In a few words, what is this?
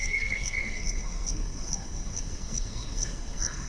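cricket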